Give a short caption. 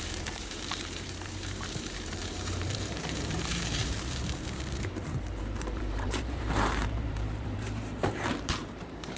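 Hot oil sizzling in a frying pan as seared prawns and scampi are lifted out.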